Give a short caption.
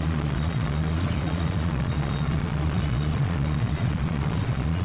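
Road traffic.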